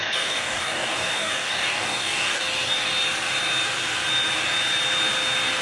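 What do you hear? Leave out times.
Revlon hot-air dryer brush running steadily as it is drawn through hair: a constant rush of blown air with a thin, high motor whine.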